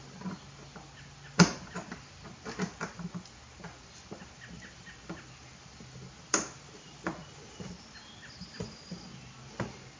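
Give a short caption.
Scattered light clicks, taps and a few sharper knocks of hand work under a car's front bumper: screws and mounting parts being handled and fitted by hand. A faint steady hum runs underneath.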